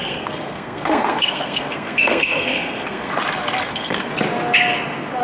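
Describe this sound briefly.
Tennis rallies on an outdoor hard court.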